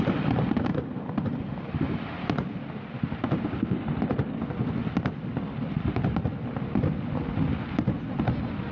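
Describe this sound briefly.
Fireworks display.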